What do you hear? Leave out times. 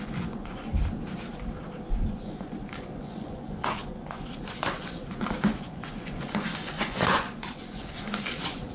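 Paper rustling and crinkling, with small clicks and taps, as folded instruction leaflets are handled and opened out.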